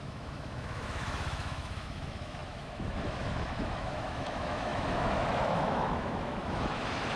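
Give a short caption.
Wind buffeting the camera's microphone in gusts, with the engines of motor vehicles passing on the road.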